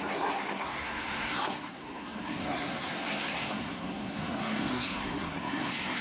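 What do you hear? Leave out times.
CNC plasma cutter cutting 5 mm mild steel: a loud, steady hiss from the arc and air jet over a steady machine hum.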